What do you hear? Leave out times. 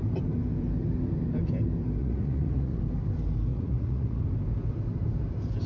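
Steady low rumble of a car's engine and tyres on the road, heard from inside the moving car, with a steady hum and a few faint clicks.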